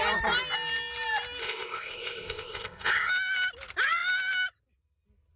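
Young women's voices squealing and crying out in long, high-pitched held notes, several voices overlapping, ending with two rising cries that cut off suddenly near the end.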